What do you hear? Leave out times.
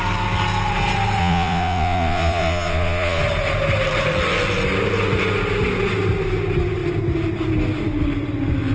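Race car's engine running hard through a series of corners, heard from on board.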